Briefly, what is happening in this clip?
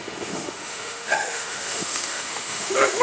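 People talking in the background outdoors, mostly faint and indistinct.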